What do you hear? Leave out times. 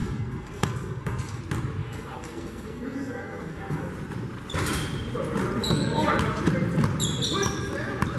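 Basketball game in a gym: a ball bouncing on the hardwood court and players' sneakers squeaking, with voices chattering in the background, all echoing in the large hall.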